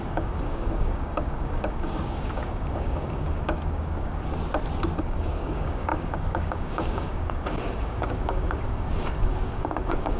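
Scattered light clicks and taps, more frequent in the second half, as hands work a charge-gun holder and its metal mounting bracket on a wooden post, over a steady low background rumble.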